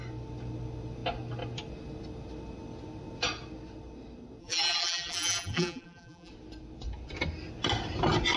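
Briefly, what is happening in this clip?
Metal spatula and utensils clinking and scraping against a frying pan and plate, in scattered clusters of sharp clinks over a faint steady hum.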